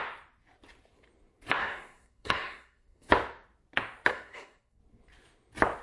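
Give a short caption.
Kitchen knife chopping on a cutting board: a few spaced knocks.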